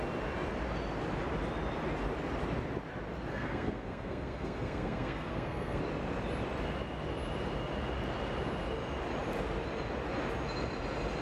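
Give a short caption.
New York City subway train running along an elevated steel viaduct: a steady, loud rumble of wheels on rails, with faint high wheel squeal now and then.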